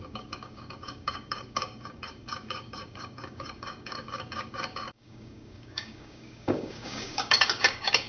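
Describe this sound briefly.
Small metal parts ticking and clinking as nuts are run onto the threaded studs of an actuator case, quick faint ticks for most of the time.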